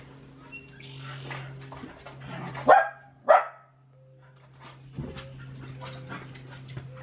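A dog barking twice, two short loud barks about half a second apart, about three seconds in.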